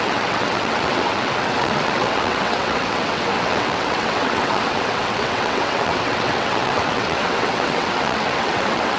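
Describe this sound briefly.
Steady rushing and burbling of a rocky stream's riffle and small cascade.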